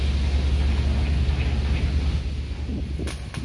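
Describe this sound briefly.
A steady, low mechanical hum with a hiss over it, from machinery running nearby.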